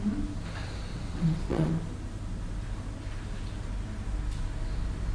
soundmap nrw: social ambiences/ listen to the people in & outdoor topographic field recordings
Cologne, Germany, 19 August 2009